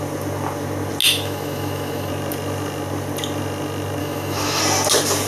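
A person tasting beer: one sharp mouth click, a lip smack, about a second in, and a soft breath near the end, over a steady low hum.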